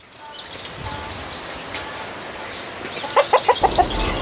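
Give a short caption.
Farmyard ambience fading in from silence: hens clucking in short bursts and birds calling.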